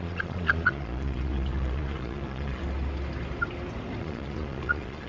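Low wind rumble on the microphone, with a few short, soft chirps from a young chicken held in arms, several in quick succession near the start and two more later.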